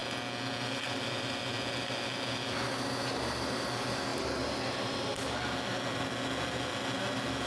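TIG welding arc buzzing steadily as custom plates are welded to the differential's spider gears to lock the diff. One sharp click past the halfway point.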